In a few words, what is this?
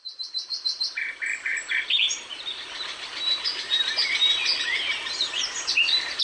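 bird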